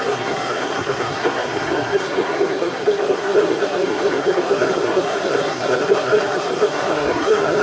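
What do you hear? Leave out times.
Vertical milling machine's end mill taking a facing cut across the top of a small Woodruff key: a steady cutting sound over an even hum from the spindle.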